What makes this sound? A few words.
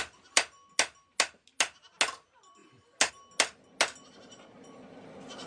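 hammer on anvil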